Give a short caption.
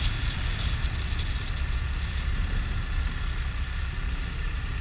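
Motorcycle engine running while riding along a road, with wind noise on the microphone.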